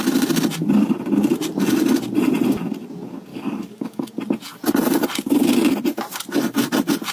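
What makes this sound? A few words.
pencil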